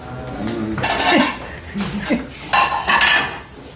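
Forks or spoons clinking and scraping on plates in two short clusters, about a second in and again near three seconds.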